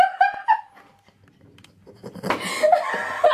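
A woman laughing in high-pitched spells: one at the start and another about two and a half seconds in, with a short lull between.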